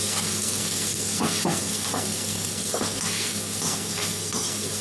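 Stir-fried noodles sizzling in a wok in melted butter on the pan's residual heat, the burner just switched off. A utensil knocks and scrapes against the wok a dozen or so times from about a second in.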